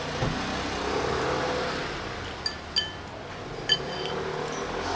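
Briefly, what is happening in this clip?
A motor vehicle passes on the street.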